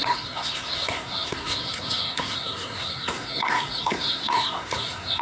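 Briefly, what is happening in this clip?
Wooden pestle pounding fish paste in a stone mortar.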